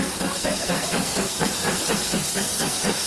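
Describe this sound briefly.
Steam locomotive exhaust: first a BR Standard Class 4 4-6-0 working hard.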